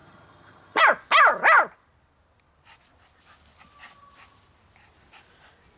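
Jack Russell–Chihuahua cross puppy barking three times in quick succession, short high-pitched yaps.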